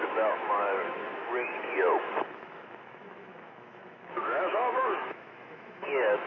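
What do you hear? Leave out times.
CB radio receiver playing transmissions with a thin, narrow radio sound.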